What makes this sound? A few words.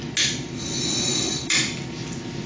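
robot arm brake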